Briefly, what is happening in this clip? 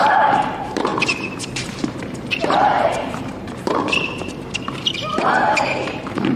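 A baseline tennis rally on a hard court.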